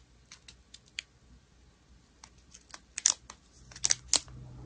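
A strip of small plastic zip-lock bags of square diamond-painting drills being handled: scattered light clicks and plastic crinkles. The sharpest clicks come in a cluster about three to four and a half seconds in.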